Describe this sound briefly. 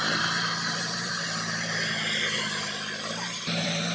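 John Deere 5050D tractor's three-cylinder diesel engine running steadily under load while its rotavator churns flooded paddy mud.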